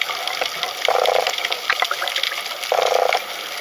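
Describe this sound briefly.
Underwater sound picked up by a camera below the sea surface: scattered clicks and crackles in the water.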